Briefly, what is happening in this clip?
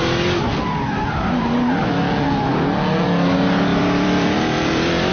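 Two drift cars sliding in tandem: engines revving hard, their pitch climbing and dropping again and again with the throttle, over the steady hiss and squeal of tyres sliding.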